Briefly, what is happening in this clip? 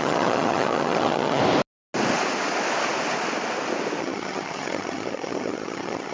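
Steady wash of surf on the shore mixed with wind noise.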